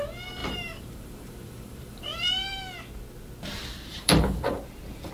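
A domestic cat meowing twice, about two seconds apart, each call rising and then falling in pitch, the second louder. A sharp knock a little over four seconds in.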